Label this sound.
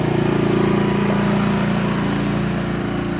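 snowblower engine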